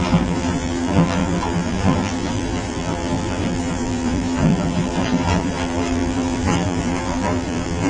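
Heavy diesel engine of a hydraulic excavator running under load as its arm shifts a large stone block onto a truck, the engine tone dipping lower about halfway through, with a few short knocks.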